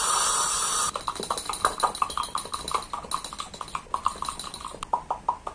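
Mouth sounds made into a small cup held against the lips. A steady breathy hiss lasts about a second and a half and cuts off suddenly, then comes a quick run of clicks and pops, several a second.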